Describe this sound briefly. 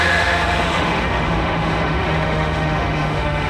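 Superkart two-stroke racing engine held flat out at one high, steady pitch down the straight.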